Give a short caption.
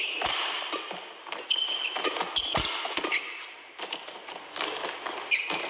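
Badminton rally.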